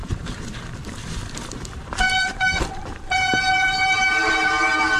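Mountain bike rear and front brakes squealing under hard braking on a steep descent: a short high squeal about two seconds in, then a loud, steady squeal from about three seconds on. Before the squeal, the bike rattles over the rough trail.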